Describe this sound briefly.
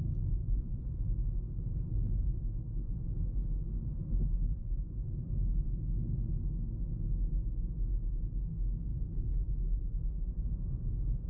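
Cabin sound of a BMW 218i F45 Active Tourer on the move: its 1.5-litre petrol engine and tyre noise make a low, steady rumble, with a few light clicks and knocks.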